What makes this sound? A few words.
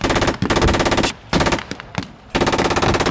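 machine gun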